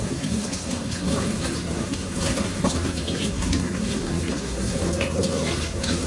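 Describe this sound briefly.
Kitchen tap running steadily into a sink while hands are washed under it, with small splashes and clicks.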